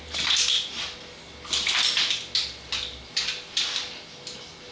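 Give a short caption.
A dog's claws clicking and scrabbling on a vinyl kitchen floor as it pounces and paws about, in irregular flurries of sharp taps.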